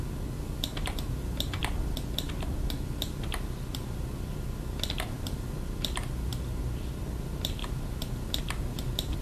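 Computer mouse and keyboard clicking irregularly, about two or three sharp clicks a second, while mesh faces are selected and deleted in 3D software. A faint low hum runs underneath.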